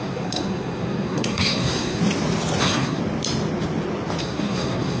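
Eating sounds: soft chewing of a mouthful of soup, with a few short clinks of a spoon against the bowl, the sharpest about a second in.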